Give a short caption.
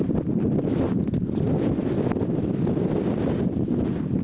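Wind buffeting the camcorder's microphone: a loud, steady low rumble.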